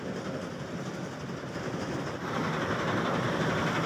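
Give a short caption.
Mobile iron-ore crushing and screening plant running, its vibrating screen and conveyors giving a dense, steady rattling clatter of rock.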